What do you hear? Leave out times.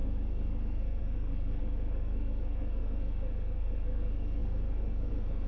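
Peugeot Boxer camper van's engine idling while parked, a steady low rumble heard from inside the cab.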